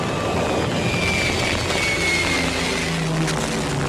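Propeller aircraft engines droning steadily in an air strike, with a faint high whine that slides slightly lower in pitch partway through.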